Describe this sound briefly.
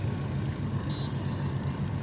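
A large engine running steadily, a low even hum that holds through the whole stretch, under a constant hiss.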